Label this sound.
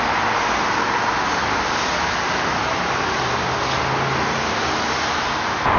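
traffic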